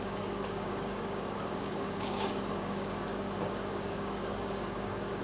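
Steady low hum and room noise, with a few faint clicks and mouth sounds from people chewing and handling chicken nuggets.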